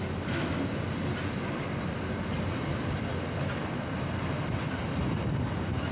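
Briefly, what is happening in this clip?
Container wagons of a freight train rolling past: a steady rumble of steel wheels on rail.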